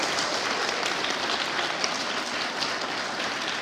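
Audience of parents applauding: many hands clapping at once, steady throughout.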